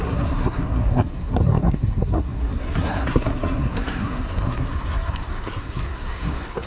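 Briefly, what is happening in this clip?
Mountain bike rolling fast over a dirt singletrack: tyres running on dirt and wind buffeting the microphone, with frequent sharp clicks and knocks from the bike rattling over bumps.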